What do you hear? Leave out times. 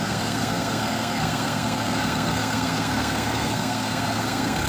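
Massey Ferguson 241 tractor's three-cylinder diesel engine running steadily under load while the tractor is bogged in deep mud.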